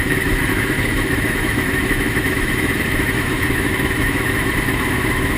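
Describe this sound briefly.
Snowmobile engines idling steadily.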